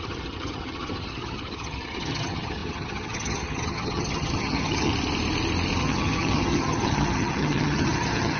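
Massey Ferguson diesel tractor engines running. From about three and a half seconds in they get louder and work hard under load as a tractor stuck in mud is dragged out backwards on a chain, its rear wheel churning. A couple of short clanks come earlier.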